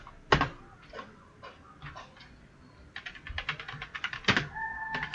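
Typing on a computer keyboard: a few scattered key taps, then rapid typing from about three seconds in.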